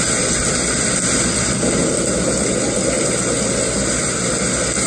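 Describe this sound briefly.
Steady rain falling: an even, unbroken hiss of many drops.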